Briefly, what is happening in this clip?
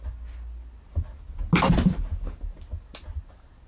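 Chihuahua's paws shuffling and scratching on a fleece blanket as it turns in circles.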